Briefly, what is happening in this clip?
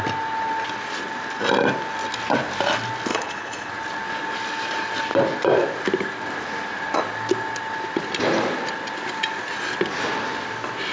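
Clay pots being washed and handled: scattered knocks and clinks as pots are set down and bump against each other and the tiled floor, between soft scrubbing, over a faint steady high tone.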